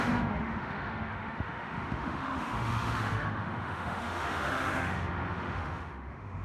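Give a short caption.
Road traffic passing close by on an overpass: about three vehicles go past in turn, their tyre noise swelling and fading, over a steady low rumble.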